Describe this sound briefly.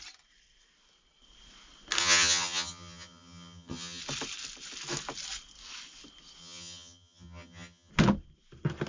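Plastic storage box being opened, rummaged and closed by hand: a string of hollow plastic knocks and clicks from the lid and latches, with two longer stretches of rustling and clinking as bubble-wrapped gear is moved about inside.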